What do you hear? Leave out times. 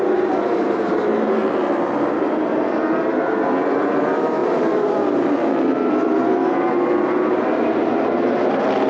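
Endurance racing motorcycle engines running hard, their pitch rising and falling.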